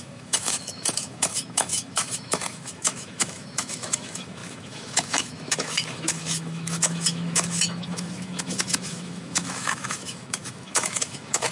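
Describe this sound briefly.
Steel shovel digging into dry, sandy soil: repeated sharp, irregular scrapes and chops of the blade biting into the ground.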